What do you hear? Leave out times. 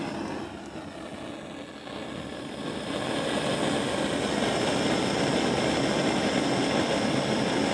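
LPG blowtorch flame burning steadily with a constant rush, heating a homemade steam boiler as it builds pressure.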